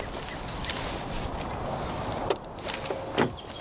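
Steady outdoor background noise, with a few sharp clicks and knocks in the second half as a gloved hand works the car's rear door handle.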